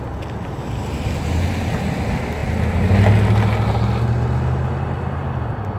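A car driving past on the road, its engine and tyre noise swelling to a peak about three and a half seconds in and then fading away, over a steady rumble.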